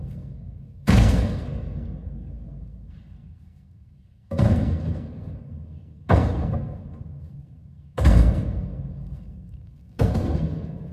throwing stuff in dumpster sounds like gunshots
I tossed some stuff in an empty dumpster-- it echoed and sounded like gunshots